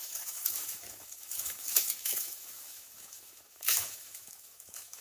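Boots crunching in deep snow and clothing brushing through snowy brush, in an uneven string of crunches, the loudest about two seconds in and near four seconds.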